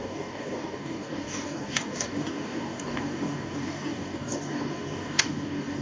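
Steady background hum, with a few light clicks and rustles of paper card being handled. A single sharp click about five seconds in is the loudest sound.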